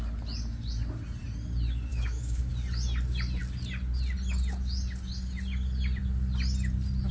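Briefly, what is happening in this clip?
Chickens clucking.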